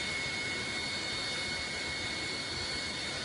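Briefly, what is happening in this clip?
Jet airliner's engines running: a steady loud noise with a high turbine whine held at several fixed pitches.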